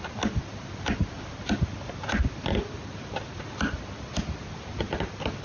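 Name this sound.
cardstock paper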